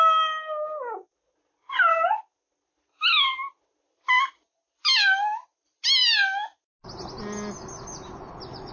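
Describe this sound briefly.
A cat meowing over and over, about eighteen separate high meows, most falling in pitch, one of them drawn out longer.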